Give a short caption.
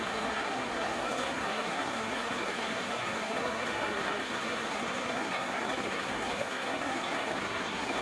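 Vertical milling machine running, its 4-flute end mill cutting the walls of a pocket in metal under manual hand-wheel feed: a steady machine noise with a constant low tone.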